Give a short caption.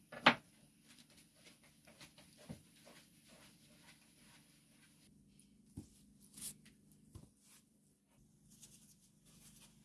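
A metal dough scraper knocking against a wooden board as bread dough is cut into portions.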